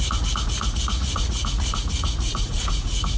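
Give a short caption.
Small homemade Stirling engine with a CD flywheel turning after a hand spin.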